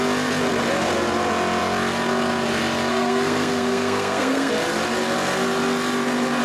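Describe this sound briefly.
Two Camaro drag cars doing burnouts side by side, engines held at high revs while the rear tyres spin and smoke.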